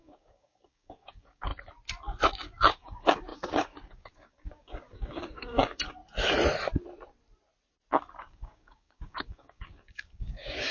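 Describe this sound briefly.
Close-miked chewing and wet mouth clicks and smacks of a person eating spicy masala chicken and rice by hand, with short pauses between mouthfuls.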